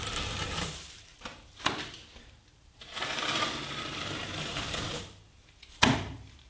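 Metal trowel scraping excess, half-set plaster off a door reveal, in two spells of scraping strokes with a sharp click between them and a sharp knock near the end. The plaster is firm enough to scrape clean but still far too wet to float.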